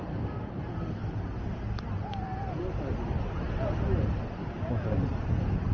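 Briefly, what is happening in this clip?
Beach ambience: wind buffeting the microphone and small waves washing onto the sand, with faint voices of people in the background.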